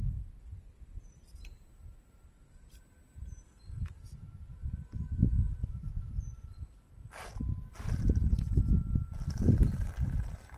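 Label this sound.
wind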